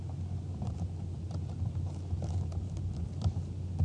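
Typing on a computer keyboard: an irregular run of key clicks as a file name is entered.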